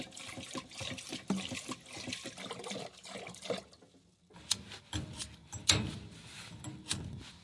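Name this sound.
sink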